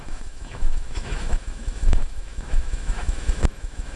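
Irregular clicks and knocks over a low rumble, with one faint sharp click about two seconds in and a louder one about three and a half seconds in.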